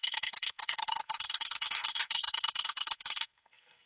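Rapid metallic clicking of a ratchet wrench being worked on a loader gearbox shaft fitting, stopping suddenly about three and a half seconds in.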